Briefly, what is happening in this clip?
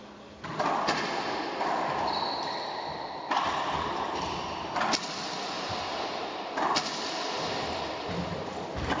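Racquetball rally.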